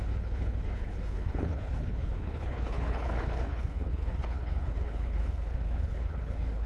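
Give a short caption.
Harley-Davidson Road Glide's Milwaukee-Eight 107 V-twin running at low road speed in slow traffic, a steady deep rumble heard from the rider's seat.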